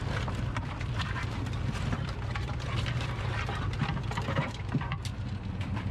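Boat engine running steadily with a low hum, under a stream of irregular clicks and clatters as Dungeness crabs are handled and sorted, shells and legs knocking against the sorting tray.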